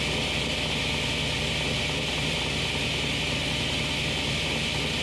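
Craftsman 10-inch belt-drive table saw running steadily at full speed, its motor humming under an even whirring hiss. Freshly lubricated and with its belt tightened, it sounds good.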